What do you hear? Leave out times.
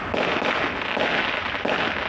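Aerial fireworks exploding in a rapid, irregular series of sharp bangs over a constant crackle and rumble.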